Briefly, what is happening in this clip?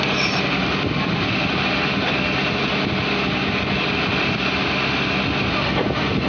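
Hyundai crawler excavator's diesel engine running steadily under working load.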